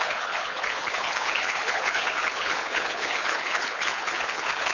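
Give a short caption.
Studio audience applauding, a steady dense patter of clapping mixed with laughter.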